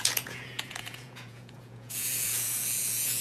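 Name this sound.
spray can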